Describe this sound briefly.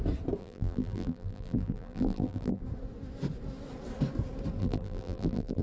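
Many honeybees buzzing close to the microphone, a steady hum.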